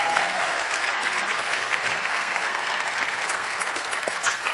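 Congregation applauding, a dense patter of many hands clapping that slowly thins out into a few separate claps near the end.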